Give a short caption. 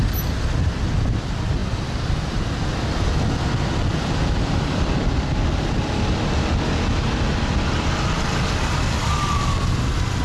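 Motorbike riding through city traffic: its engine and tyre noise run steadily under a heavy low rumble of wind on the microphone, with the traffic around it.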